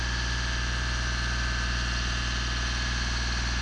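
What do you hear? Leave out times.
The engine of a Genie Z-62/40 articulating boom lift, a diesel, runs steadily.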